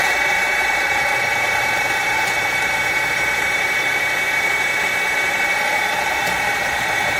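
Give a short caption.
Surface grinder running, its spinning grinding wheel and the shop's phase converter making a steady multi-tone whine.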